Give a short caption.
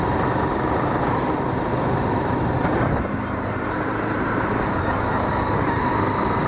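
Motorcycle engine running steadily while riding along a road, heard from on board, with its pitch drifting gently up and down as it speeds and slows, over road and wind noise.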